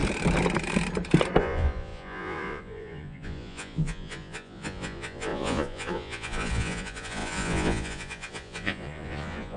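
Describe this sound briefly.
Hardtail mountain bike ridden on a dirt trail, heard from a frame-mounted action camera: a steady rumble of knobby tyres and frame rattle, with several short bursts of hiss as grass brushes past.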